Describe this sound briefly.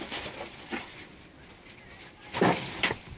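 Kitchen utensils clinking and scraping against pots and dishes.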